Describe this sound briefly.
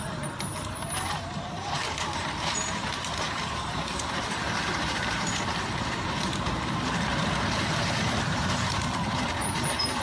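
LGB G-scale model train running on its track, heard from aboard. The electric motor's whine slides up and down in pitch as the speed changes, over a steady rumble and clicking of wheels on the rails.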